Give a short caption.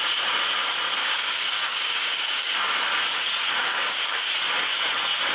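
Handheld plasma cutter hissing steadily as it cuts a circle out of steel plate.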